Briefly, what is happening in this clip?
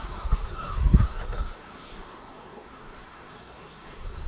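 Outdoor ambience: low rumbling wind noise on the microphone, with faint chirps of birds or insects.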